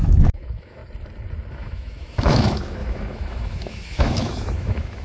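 Wind rushing over the microphone, an even noise with two louder gusts about two and a half and four seconds in.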